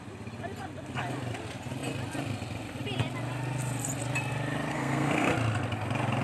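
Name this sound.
motorcycle engine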